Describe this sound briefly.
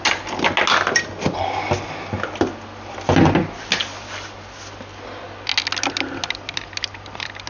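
Hands working a fridge's aluminium evaporator coil back onto its mounting lugs: scattered clicks, knocks and scrapes of metal against the plastic liner.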